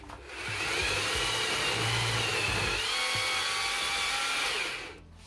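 Battery-powered electric chainsaw running and cutting into tree branches for about four and a half seconds, its high whine shifting in pitch as the chain takes load, then stopping suddenly.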